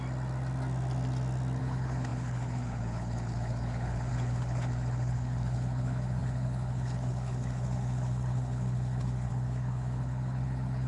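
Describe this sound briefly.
Old International crawler loader's engine running steadily as the machine drags a log on a chain, a deep, even drone with only slight dips in level.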